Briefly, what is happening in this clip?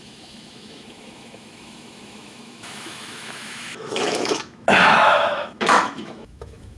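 Many sharp, irregular metal clicks and clanks as an old hand drill brace is handled and its chuck is twisted. Before that there is a faint hiss.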